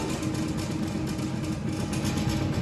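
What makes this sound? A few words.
workshop machinery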